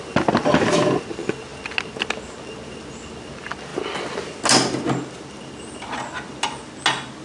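Handling noises on a wooden workbench: a series of sharp knocks and clicks from tools being moved about, the loudest about four and a half seconds in.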